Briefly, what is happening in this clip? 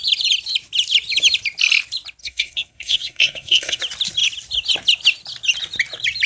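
A brood of young chicks peeping without pause, many high-pitched cheeps overlapping.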